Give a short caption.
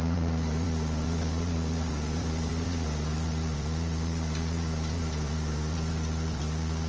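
Fendt 820 Vario tractor's Deutz TCD 2012 six-cylinder diesel running steadily at constant revs, with a faint high whine held on one note.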